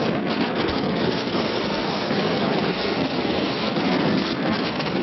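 Wind blowing steadily across the microphone aboard a catamaran at sea, a continuous rushing noise mixed with the wash of the water.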